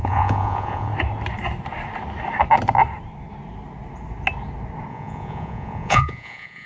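A single PCP air rifle shot about six seconds in: one sharp crack with a brief ringing after it. Earlier, around two and a half seconds in, a quick cluster of sharp clicks.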